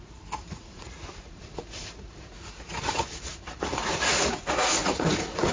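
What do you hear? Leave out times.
Cardboard shipping box being opened by hand: scattered scrapes, clicks and tearing as the packing tape is cut and the flaps are pulled open.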